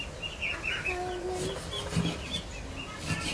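A cleaver chopping on a wooden cutting board: a handful of sharp knocks, the loudest just after the start. Small birds chirp steadily over it.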